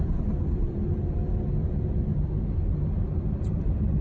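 Steady low rumble of a car running, heard from inside its cabin, with a faint short click near the end.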